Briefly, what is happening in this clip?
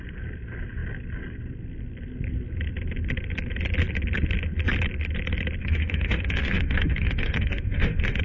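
Mountain bike ridden along a rough dirt track: wind rushing over the microphone, with the bike rattling and knocking over stones and ruts.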